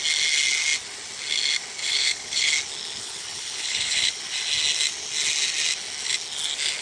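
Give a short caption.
Small metal carving tool cutting fine detail into soft wood.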